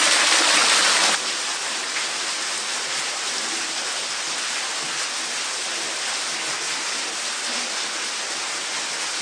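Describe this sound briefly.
Spring water flowing and splashing in a steady rush.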